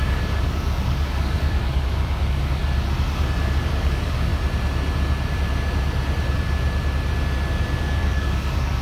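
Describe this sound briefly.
Tour helicopter in flight, heard from inside the cabin: a loud, steady low drone of rotor and engine, with a thin steady whine on top.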